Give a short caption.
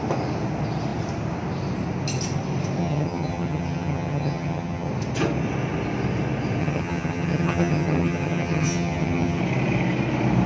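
Truck wheel balancer spinning a bus tyre and wheel during a balancing run.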